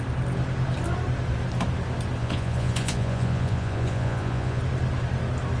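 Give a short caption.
Fingers tearing apart a whole fried chicken: wet squishing of the meat and crackling of the fried skin, with a few sharp crisp snaps, over a steady low hum.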